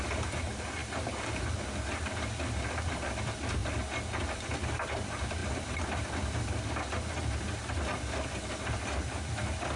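Siemens IQ300 WM14N190 front-loading washing machine tumbling a wet wash load: the drum starts turning suddenly, with a steady low motor hum under irregular sloshing and splashing of water and laundry inside the drum.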